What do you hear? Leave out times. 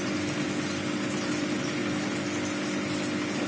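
Aquarium pump running with a steady hum and hiss.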